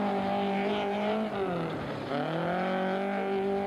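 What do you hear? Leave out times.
Mk1 Ford Escort rally car's engine held at high revs while it slides through a loose-surface corner.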